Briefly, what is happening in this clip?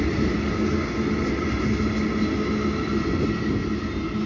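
Freight train of hopper wagons rolling past close by.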